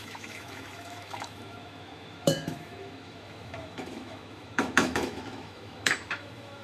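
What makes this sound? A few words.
pouring water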